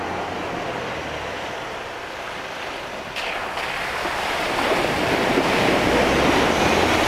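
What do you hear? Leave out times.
A four-wheel drive's engine running as it drives toward the microphone and into a muddy puddle on the track, its tyres wading and splashing through the water.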